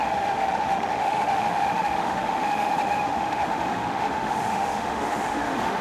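Singapore MRT train running through a tunnel, heard inside the carriage by the doors: a loud, steady roar of wheels on rail and traction equipment, with a steady mid-pitched drone and a low hum under it.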